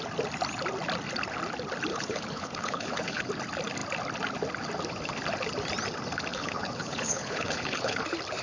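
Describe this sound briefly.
Shallow river babbling over a stony riffle: a steady wash of trickling, bubbling water.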